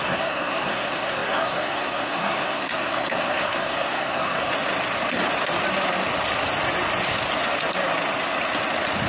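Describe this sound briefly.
Steady hum of idling police vehicles with indistinct voices in the background. A few sharp clicks and knocks.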